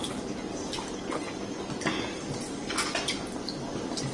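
Soup being sipped from a bowl: faint wet slurping sounds with a few small, sharp ticks about two and three seconds in.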